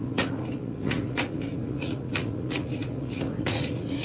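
A deck of tarot cards being shuffled by hand: faint, irregular flicks and snaps of card against card.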